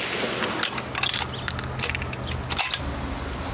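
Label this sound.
rifle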